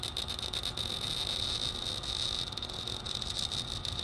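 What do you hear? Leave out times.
Electric arc welding on a steel bar: the arc crackles steadily in two runs.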